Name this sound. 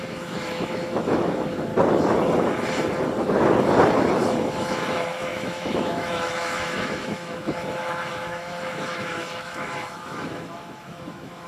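forage harvester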